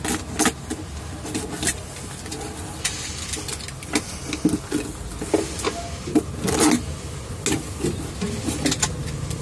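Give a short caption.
Cardboard box handled by gloved hands.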